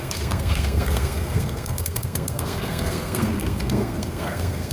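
Scattered light clicks and taps from a laptop and its video cable being handled while trying to connect it to a projector, over a low steady room hum.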